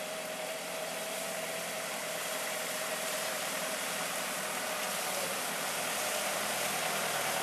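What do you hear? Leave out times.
Forklift engine running.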